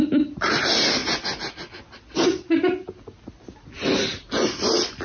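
Two people laughing, stifled behind their hands: three quick pitched laughs at the start, then breathy, wheezy bursts of laughter with short gaps between them.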